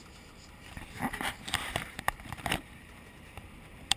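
A sportfishing boat's engine running steadily in the background. From about a second in there is a short cluster of knocks and scrapes, and one sharp click comes near the end.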